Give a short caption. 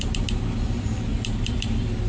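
Hot glue gun's trigger being squeezed, its feed mechanism pushing the glue stick through with short clicks and creaks that come in irregular groups.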